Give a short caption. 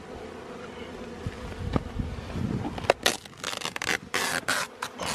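A swarm of honeybees buzzing around an open hive box of frames, a steady hum. Over it come many sharp knocks and clicks, thickest through the first two-thirds.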